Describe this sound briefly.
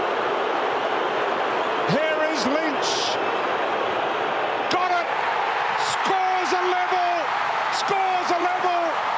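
Large Australian rules football stadium crowd making a loud, steady roar, with individual shouts and calls standing out over it and a few sharp claps or bangs.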